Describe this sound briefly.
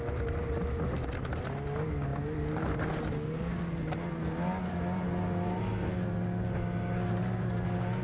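Snowmobile engine running steadily under way, its pitch shifting a few times.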